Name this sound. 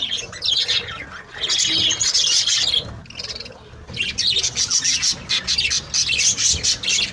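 budgerigar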